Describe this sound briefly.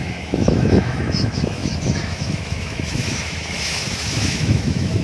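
Wind buffeting a phone microphone in gusts, an uneven low rumble that rises and falls.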